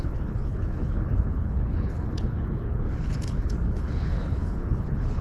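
Wind rumbling steadily on the microphone, with a few light clicks about two and three seconds in.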